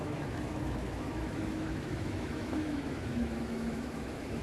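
Low, steady rumble of a motor vehicle and street traffic, with a faint engine hum that steps down in pitch about three and a half seconds in.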